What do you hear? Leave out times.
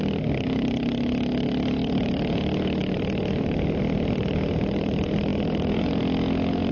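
Honda XR650L's single-cylinder four-stroke engine running under way at road speed over a steady rushing noise.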